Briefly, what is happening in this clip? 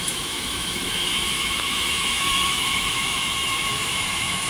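Class 345 electric multiple unit running past the platform.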